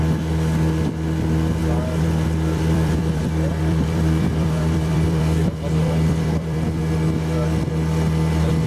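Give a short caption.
Small boat's outboard motor running at a steady speed.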